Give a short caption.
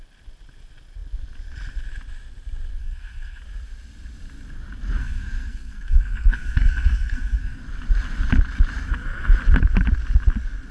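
Skis sliding and scraping over snow on a downhill run, with a low rumble of wind on the camera's microphone and frequent short knocks.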